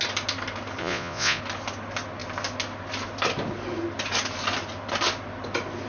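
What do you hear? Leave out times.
Ground pork cooking in a frying pan with added liquid, crackling and popping in irregular sharp pops over a steady low hum.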